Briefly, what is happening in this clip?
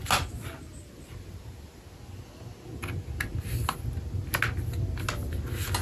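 Hands handling a desk lamp's USB cable and small plastic and metal gadgets: faint rustling and scraping with a few sharp plastic clicks.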